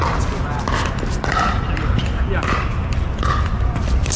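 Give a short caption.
Pickleball paddles striking the plastic ball during rallies: sharp pops at irregular intervals, with voices behind them.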